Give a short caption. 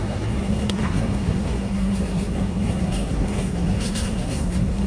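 Steady low hum from a parked KAMAZ-6282 electric bus, over street noise and wind on the microphone, with scattered short crunches like footsteps in snow.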